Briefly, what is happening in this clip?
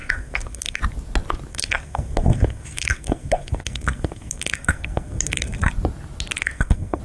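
ASMR wet mouth sounds: a quick, irregular run of lip and tongue clicks and pops made right into a microphone, with a hand cupped around the mouth.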